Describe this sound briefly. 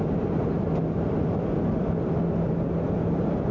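Steady drone of a small propeller airplane's engines heard inside the cabin in flight, with a low steady hum running through it.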